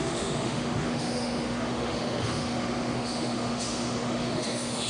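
Gym ambience: a steady low hum over general noise, with short high squeaks that come and go, as of sneakers on a hardwood court.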